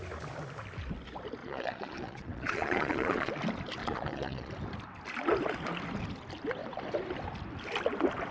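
Paddle strokes from an inflatable kayak on choppy water: the paddle blades splash in, three strokes a couple of seconds apart, over steady lapping water.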